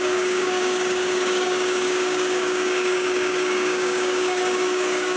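CNC router milling an MDF door panel: a continuous machine whir with one steady tone. It starts abruptly and holds level throughout.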